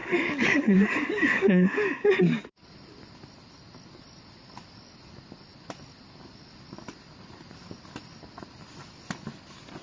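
Insects droning in a steady, even, high-pitched buzz, left on their own after voices cut off abruptly about two and a half seconds in, with a few faint clicks.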